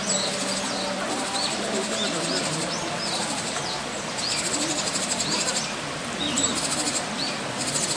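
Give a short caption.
A shallow mountain stream running over rocks, with small birds chirping many short calls throughout. A high buzz pulses on and off above it.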